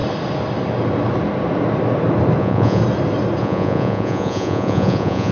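Steady rumble of a car driving at highway speed: tyre and road noise, heaviest in the low range, with no sudden events.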